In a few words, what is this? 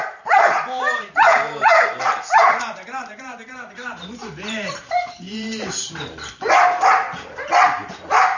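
dog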